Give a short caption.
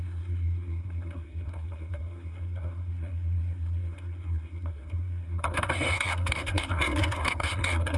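Sprint car engine idling with a steady low rumble, heard through the onboard camera.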